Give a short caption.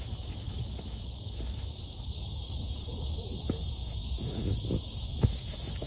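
A steady, high-pitched chorus of insects.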